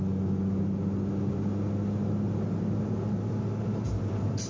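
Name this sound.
car interior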